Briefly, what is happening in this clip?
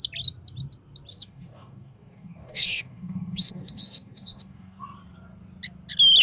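Oriental magpie-robin (kacer) singing in the fast, erratic 'konslet' style: a varied run of sharp whistled notes, quick chattering trills and harsh rasping notes, in bursts broken by short pauses.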